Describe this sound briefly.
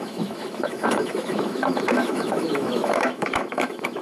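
Irregular metallic clicks and knocks as a scooter's front wheel is fitted into the fork and its axle pushed through the hub by hand.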